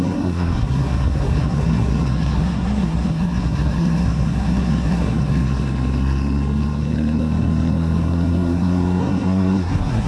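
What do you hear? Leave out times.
Buell motorcycle engine pulling hard through the gears over wind noise. Its pitch climbs steadily and drops sharply at each upshift.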